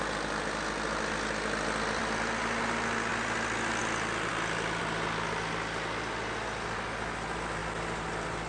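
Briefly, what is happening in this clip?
Vintage farm tractor engines running steadily under load while ploughing.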